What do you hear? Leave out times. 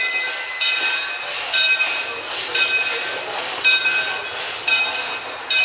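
Steam train moving off slowly.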